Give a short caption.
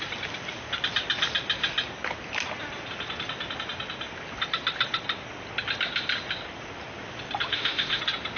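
Insects calling in a steady high-pitched drone.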